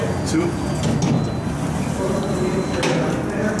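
Otis elevator doors sliding, with a clunk about a second in and another near the end, over a faint high whine.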